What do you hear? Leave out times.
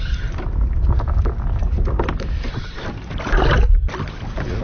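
Wind rumbling on the microphone and water slapping against a small boat, with scattered clicks and knocks.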